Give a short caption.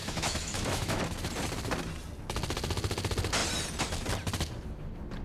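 Rapid automatic rifle fire in two long sustained bursts.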